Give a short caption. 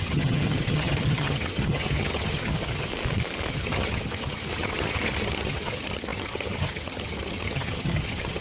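Steady rainfall hissing on a surface.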